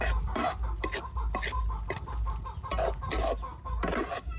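Chickens clucking in a run of short, irregular calls.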